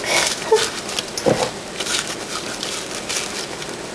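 Gloved hands squeezing sticky caramel-coated popcorn into a ball: soft crinkling and rustling with a few light clicks.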